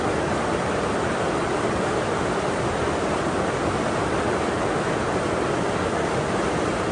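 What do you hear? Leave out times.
Mountain stream water pouring over two small cascades between boulders into a pool: a steady, even rushing.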